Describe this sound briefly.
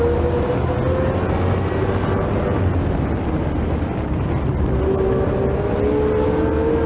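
Sportsman stock car's engine at racing speed, heard from a camera mounted on the car.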